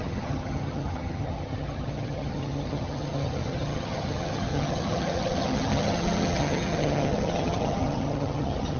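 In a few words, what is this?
street ambience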